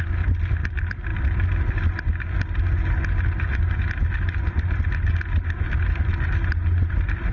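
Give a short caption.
Steady, loud low rumble of wind buffeting and road vibration picked up by a seat-post-mounted GoPro Hero 2 as the bicycle rolls along a paved path.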